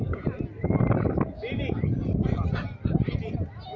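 Voices of people talking, with calls from parrots mixed in.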